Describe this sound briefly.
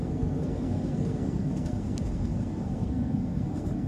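Car driving on a paved road heard from inside the cabin: a steady low rumble of engine and tyre noise.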